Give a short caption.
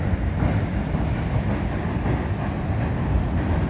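Tobu Isesaki Line train crossing a steel truss railway bridge.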